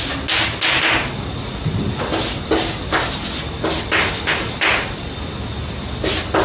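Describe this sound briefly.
Chalk writing on a chalkboard: a run of short, irregular scratches and taps as an equation is written out, about a dozen strokes.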